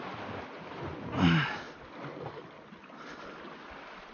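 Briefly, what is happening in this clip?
Sea surf washing on the shore with wind buffeting the microphone.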